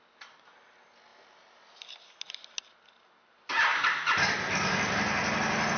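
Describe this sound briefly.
2013 Honda Stateline's V-twin engine, fitted with Cobra aftermarket pipes: a few faint clicks.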